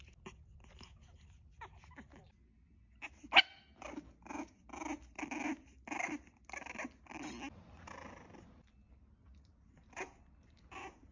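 French bulldog puppies play-fighting and yapping: a run of about eight short, high yaps in quick succession in the middle, and two more near the end. Small scuffling clicks come before the yaps, with one sharp click just before the run.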